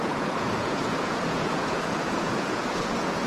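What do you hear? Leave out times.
Steady rush of a trout creek's flowing water, the creek running a bit high.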